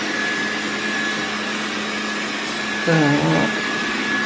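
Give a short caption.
Xiaomi S10+ robot vacuum running steadily: a constant whir with a thin high whine over a low hum.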